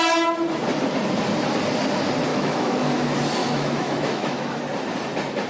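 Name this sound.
train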